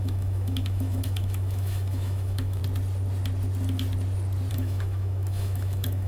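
Typing on a computer keyboard: irregular quick keystrokes over a steady low hum.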